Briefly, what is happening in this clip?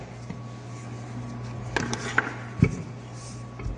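Wooden rolling pin rolling dough out on a board for sambusa wrappers.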